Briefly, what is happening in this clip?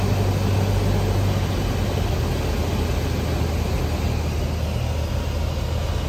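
Cessna 172's piston engine and propeller droning, heard inside the cabin on approach to land.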